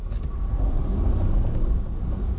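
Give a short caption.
Swapped Toyota 1UZ V8 engine in a Nissan 240SX revving up and down again and again under throttle through a drift run, heard from inside the cabin with a heavy low rumble.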